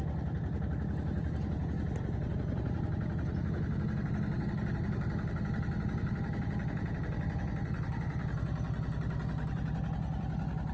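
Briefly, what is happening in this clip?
Steady engine and road noise from a moving vehicle, a continuous low rumble.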